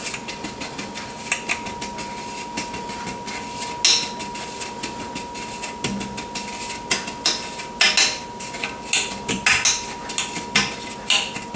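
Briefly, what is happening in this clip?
Thin metal fluted torte pan being tilted, turned and tapped in the hands to spread flour over it.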